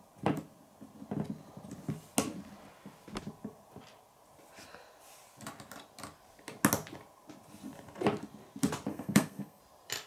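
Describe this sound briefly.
K'nex plastic rods and connectors being clicked together and handled during assembly: irregular sharp clicks and taps, a few louder snaps among softer rattles.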